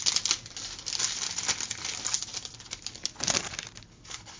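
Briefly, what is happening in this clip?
Clear plastic packaging bags of a craft kit crinkling as they are handled and shuffled.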